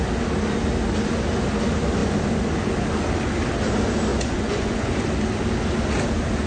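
Steel rolling mill's machinery running with a loud, steady drone and an unbroken low hum, with a few faint metallic clinks.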